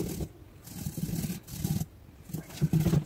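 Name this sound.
hand polishing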